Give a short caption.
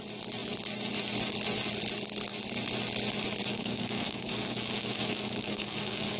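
A steady machine hum.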